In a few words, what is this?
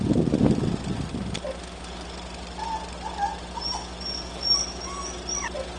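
animal cries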